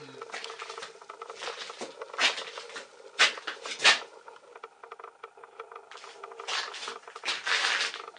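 Irregular footsteps crunching and scuffing on a gritty stone floor in a small stone room, with a few sharper crunches in the middle and a scuffing stretch near the end. A steady low hum runs underneath.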